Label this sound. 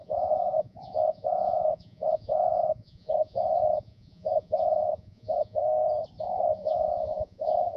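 dove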